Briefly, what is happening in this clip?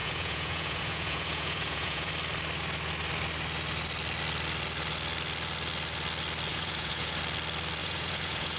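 Mooney Mite's small piston engine and propeller running steadily in flight, heard from inside the single-seat cockpit, with a constant rush of air over the airframe.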